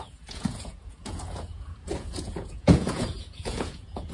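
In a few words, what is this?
chicken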